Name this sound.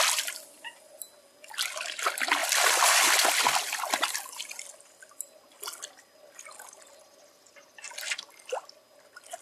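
fish splashing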